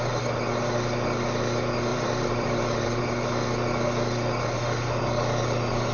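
Samson Advanced horizontal single-auger slow juicer running empty: an even, steady motor hum with a whir over it. It is loud enough to peak at 88 dB on a phone decibel app.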